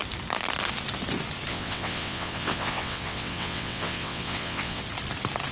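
Light rain falling on the tent's ripstop polyester roof overhead: a faint steady hiss with scattered single drops tapping. A short cluster of sharper clicks comes about half a second in.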